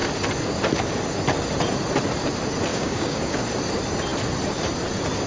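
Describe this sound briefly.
Night ambience of crickets chirping steadily.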